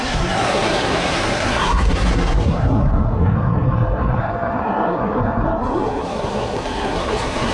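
Wind gusting across the microphone over a steady rush of water, with heavier gusts right at the start and about one and a half seconds in.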